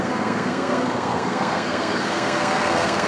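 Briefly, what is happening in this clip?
Husqvarna YTH2448 lawn tractor's Briggs & Stratton engine running steadily at a constant speed.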